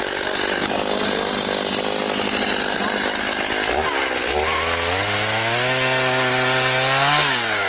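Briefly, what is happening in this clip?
1987 Husqvarna 50 Special two-stroke chainsaw cutting branches and a log, its engine pitch rising and falling again and again as the throttle opens and the chain bites into the wood.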